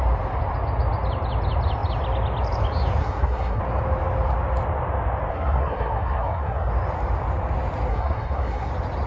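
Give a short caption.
Outdoor ambience.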